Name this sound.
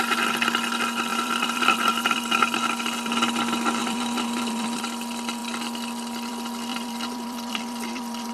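liquid pouring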